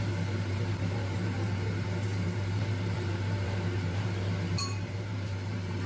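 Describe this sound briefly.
A steady low hum with a few light clinks of a spatula against a stainless-steel mesh colander as cooked chicken is pulled apart.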